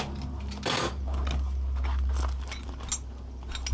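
Foam packing being pulled and rubbed off tools wrapped in it: rustling and scraping, loudest about a second in, with a few small ticks near the end.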